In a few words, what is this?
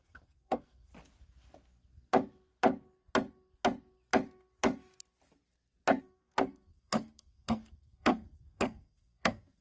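bamboo chopping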